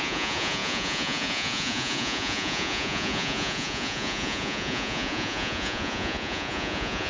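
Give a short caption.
Union Pacific freight train's cars rolling past, a loud, steady noise of steel wheels running over the rails.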